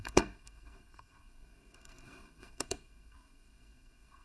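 Computer mouse clicks over faint room tone: a heavier click with a low thump at the start, then a quick double click near three seconds.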